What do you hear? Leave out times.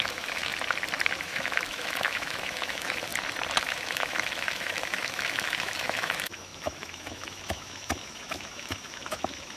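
Chicken wings frying in hot oil in a wok.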